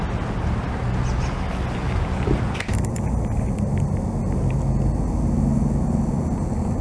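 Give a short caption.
Road traffic noise: a steady low rumble with hiss over it.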